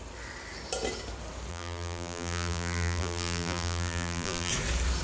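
A slotted metal spatula stirring a dry pea and potato fry in a metal kadai, scraping and clinking against the pan, while the food sizzles, its cooking water boiled off. A sharp clink comes about a second in.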